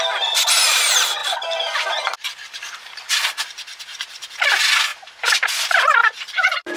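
A small hand plane shaving maple in several short, separate scraping strokes over the second half. These follow a couple of seconds of a whine that shifts in pitch.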